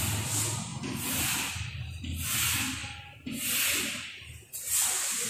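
Chalk scraping on a blackboard as long straight lines are drawn: about five faint, hissy strokes roughly a second apart, over a low steady hum.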